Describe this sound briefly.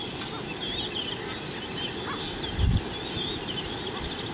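Birds chirping and calling at an African watering hole, short scattered notes throughout, over a steady high-pitched whine and a low rumble of wind.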